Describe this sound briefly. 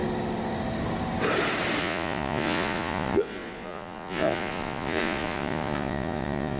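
A steady mechanical hum runs throughout, broken by about six short hissing bursts.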